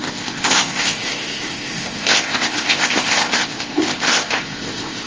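Gift wrapping paper being torn and crinkled as a small present is unwrapped, in several short rips.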